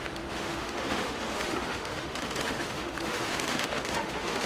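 Large plastic bag crinkling and rustling as several hands gather and pull at it, with a steady low hum underneath.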